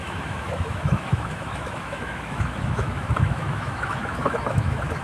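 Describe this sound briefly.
Sugar water sloshing and swishing in a plastic bucket as it is stirred with a wooden stick, with uneven low thuds.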